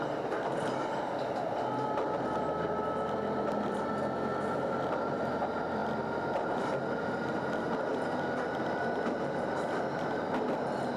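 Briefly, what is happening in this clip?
Diesel railcar running on jointed track, heard from the cab: steady running noise with wheel clicks over the rail joints.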